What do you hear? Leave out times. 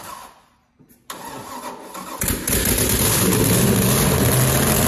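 Carburetted marine V8 engine on a test stand cranking on its starter with several sharp pops.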